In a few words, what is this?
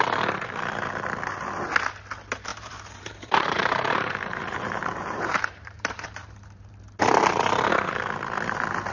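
skateboard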